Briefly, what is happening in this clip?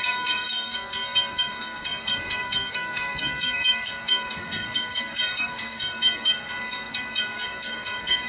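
Western Cullen Hayes mechanical level crossing bells ringing with rapid, evenly repeated strikes, sounding as the crossing's warning that a train is approaching.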